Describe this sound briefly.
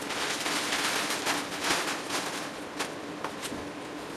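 Plastic packing cover being pulled off a new washing machine, crackling and rustling densely.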